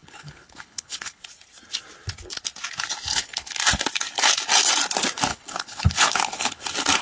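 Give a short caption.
A Magic: The Gathering booster pack's foil wrapper being torn open and crinkled in the hands.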